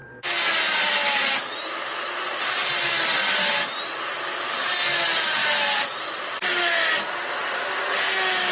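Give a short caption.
Angle grinder cutting grooves into a mild-steel ball, a steady grinding noise with a high whine.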